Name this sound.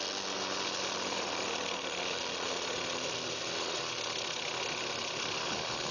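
helicopter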